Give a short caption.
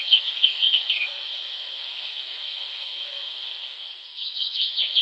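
Birdsong over a steady high-pitched insect chorus.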